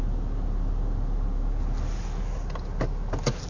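Car engine running steadily at low speed, heard from inside the car as a low rumble. A faint hiss comes a little past the middle, and a few faint clicks follow near the end.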